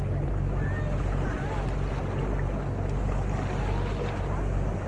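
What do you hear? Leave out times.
A steady low engine hum drones on, with faint distant voices over lapping water.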